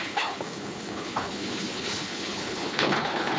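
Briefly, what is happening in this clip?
Stir-frying in a wok over a gas burner: steady sizzling.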